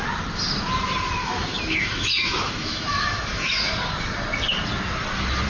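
Birds chirping: short, high calls every second or so, some sliding in pitch, over a steady low rumble.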